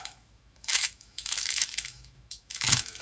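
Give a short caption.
Paper wrapping crinkling and tearing as a small package is unwrapped by hand, in short irregular bursts with brief pauses between them.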